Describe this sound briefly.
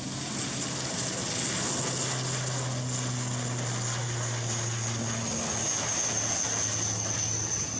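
ATR 72-600 turboprop rolling past on the runway: a deep, steady propeller drone under a high turbine whine.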